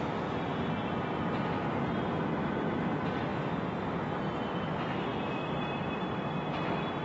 West End Colony, Vasant Enclave, Vasant Vihar, New Delhi, Delhi, India - 01 Rising concrete
Distant motorway construction.
Zoom H2n + Soundman OKM
10 January 2016